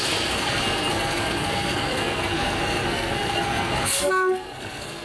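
Class 50 diesel locomotive moving slowly into the platform: a loud, steady sound with held tones that drops away suddenly a little over four seconds in.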